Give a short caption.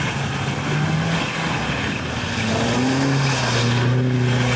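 Opel Astra G Bertone's turbocharged 2.0-litre four-cylinder engine revving up and down over and over while the car spins donuts on snow.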